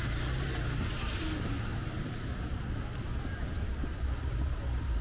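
Low, steady rumble of city street traffic, loudest in the first second or so.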